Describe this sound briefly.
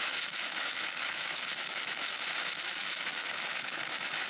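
Stick (manual metal arc) welding: a covered electrode's arc burning in one continuous run, a dense, steady crackle and hiss with no breaks.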